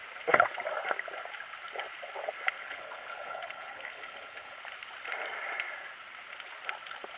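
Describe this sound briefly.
Muffled underwater ambience picked up by a submerged camera: a steady watery hiss with scattered sharp clicks and pops.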